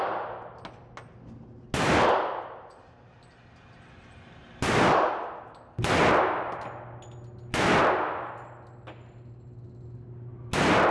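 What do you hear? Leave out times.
Pistol shots fired one after another in an indoor shooting range: about eighteen irregularly spaced shots, sometimes two or three in quick succession, each with a long echoing ring-off.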